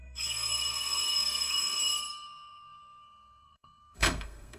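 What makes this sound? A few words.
doorbell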